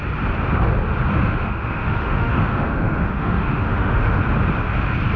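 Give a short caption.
Wind rushing over an action camera's microphone while skiing downhill at speed, mixed with the hiss of skis sliding on groomed snow; steady throughout.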